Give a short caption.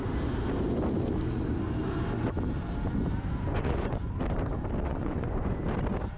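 Wind rushing and buffeting over the action camera's microphone while riding a Sur-Ron X electric dirt bike; the electric motor makes little sound beneath it.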